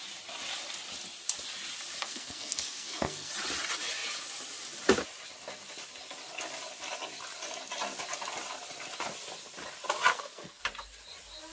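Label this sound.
knocking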